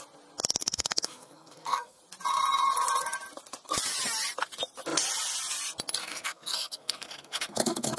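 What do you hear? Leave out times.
Workshop metalworking on an old steel tank: a choppy run of scrapes, clinks and short stretches of tool noise.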